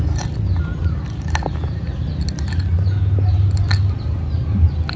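Coarse gravelly potting mix crunching and clicking in a few scattered small ticks as hands press a small glazed ceramic pot down into it, over a low steady hum.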